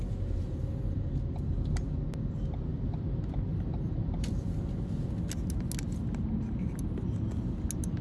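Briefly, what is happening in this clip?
Steady low rumble of road and engine noise inside a moving car's cabin, with a few faint light clicks.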